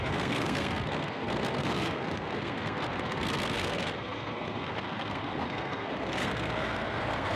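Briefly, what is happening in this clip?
Heavy wind buffeting the microphone of a phone carried on a motorbike riding at speed, mixed with the running noise of a passenger train alongside.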